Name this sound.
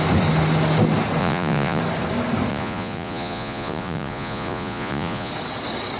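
engine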